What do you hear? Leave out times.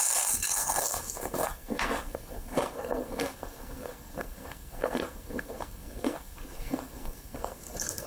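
A person biting into flaky laminated pastry and chewing it.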